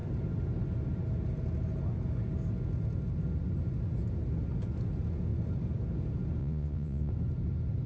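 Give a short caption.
Boeing 777-200ER's Rolls-Royce Trent 892 turbofans at takeoff thrust, heard from inside the cabin: a loud, steady, deep roar through the liftoff and initial climb.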